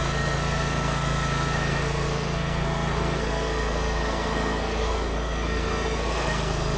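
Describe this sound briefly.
Portable band sawmill's small gas engine running steadily.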